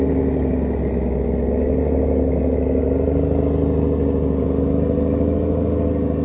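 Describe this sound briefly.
Heavy diesel semi-truck engine labouring at low revs, steady and loud, its pitch slowly rising and falling as the truck hauls a loaded trailer over rough dirt.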